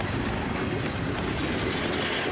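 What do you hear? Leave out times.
Freight train cars rolling steadily past at a grade crossing, wheels clattering over the rail joints, with a few sharp metallic clanks.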